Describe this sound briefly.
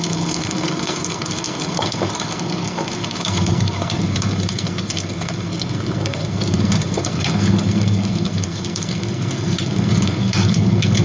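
Beaten egg frying in hot cooking oil.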